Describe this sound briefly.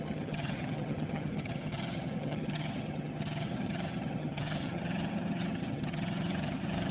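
Racing lawnmower's Kawasaki twin-cylinder engine, governor removed, running hard.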